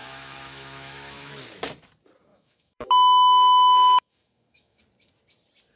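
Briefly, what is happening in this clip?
A small brushless RC motor running, its pitch swinging up and down as the throttle is varied.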